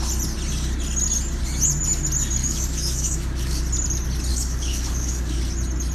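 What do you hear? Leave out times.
Caged blue-crowned hanging parrots (serindit) chirping in high, thin, rapid notes over a steady low rumble.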